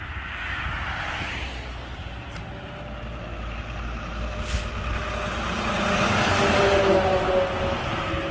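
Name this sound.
truck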